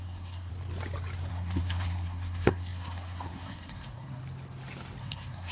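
Water splashing and dripping as a puppy climbs into an inflatable kiddie pool floating on a swimming pool, with a sharp knock about two and a half seconds in. A steady low hum runs underneath.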